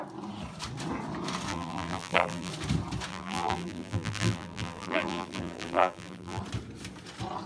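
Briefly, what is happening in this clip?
American Staffordshire bully puppies play-fighting over a cloth.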